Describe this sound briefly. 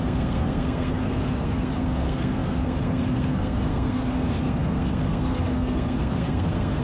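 John Deere S680 combine harvesting corn: a steady mechanical din with a low hum from the header.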